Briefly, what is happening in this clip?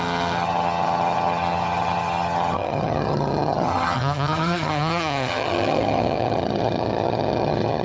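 Salem Master 6220G 62cc two-stroke chainsaw at full throttle with its 20-inch bar buried in a large log; the engine pitch sags under load several times.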